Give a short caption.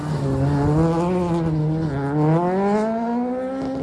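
Rally car engine revving hard on loose gravel. The pitch dips.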